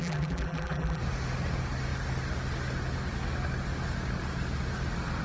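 Boat engine running at a steady low hum, with wind and water noise.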